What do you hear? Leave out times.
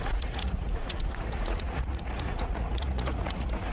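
Mountain bike riding over a rough track: a steady wind rush on the microphone with constant rattling and clicking from the bike and tyres.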